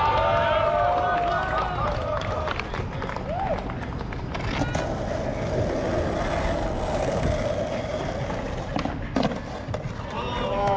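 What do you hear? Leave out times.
Skateboard wheels rolling on rough asphalt, with repeated clacks and knocks of boards popping and landing, under voices of onlookers calling out now and then.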